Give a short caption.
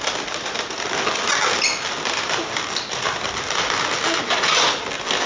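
Latex twisting balloons being handled, rubber rubbing against rubber as they are bent and pressed into place around a round balloon.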